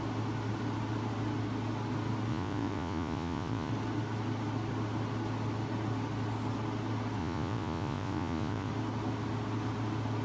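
Steady low hum with a hiss over it, unchanging: room tone picked up by the microphone. Near the end the sound cuts out abruptly.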